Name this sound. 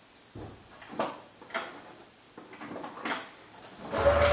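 snowmobile engine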